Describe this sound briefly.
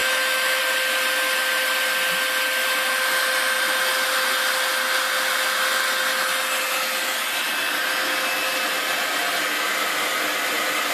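Router spindle of a home-built CNC machine running steadily as it cuts inch-thick pink foam, with a shop vac drawing off the dust through a hose beside the bit: a steady high whine over a rush of air.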